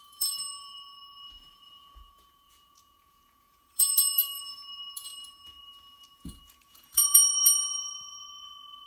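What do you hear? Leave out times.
Chrome desk service bell struck again and again, each ding ringing on with a clear, steady tone. The dings come in little clusters of two or three.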